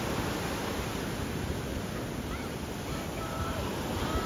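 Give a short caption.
Ocean surf breaking and washing up the beach: a steady, churning rush of rough, foamy waves.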